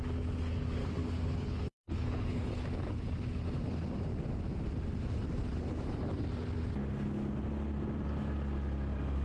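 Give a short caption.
Motorboat engine running steadily at speed, with wind on the microphone.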